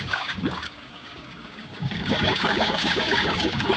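Jetting water and loosened scale running out of a cast iron sewer through a jetter tool and its discharge hose. The flow eases off about a second in and picks back up about two seconds in.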